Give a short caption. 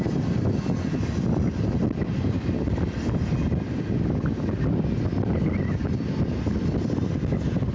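Double-stack intermodal container well cars rolling past on steel wheels: a loud, steady rumble of wheels on rail.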